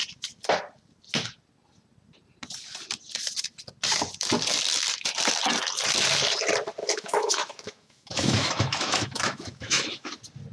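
Trading cards and foil booster-pack wrappers being handled: a few sharp clicks, then a long spell of crinkling and rustling with a short break near the end.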